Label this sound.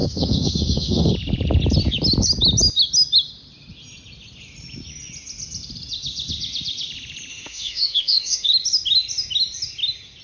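bird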